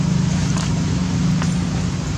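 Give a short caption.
Steady low motor hum, with a few faint clicks.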